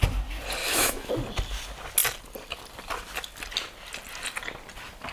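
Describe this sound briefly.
Eating at the table: metal forks clicking and scraping on ceramic pasta bowls.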